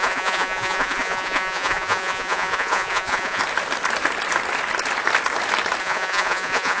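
Theatre audience applauding: steady clapping from many hands.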